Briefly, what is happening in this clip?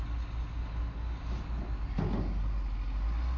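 A heavy truck's engine and road noise inside the cab while driving.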